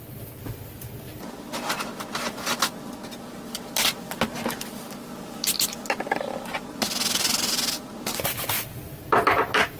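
A clear-mounted rubber stamp on an acrylic block being scrubbed clean on a two-pad stamp scrubber: light scratching and rubbing with scattered small clicks, a short hiss midway, and a cluster of louder plastic clacks near the end as the scrubber case is handled.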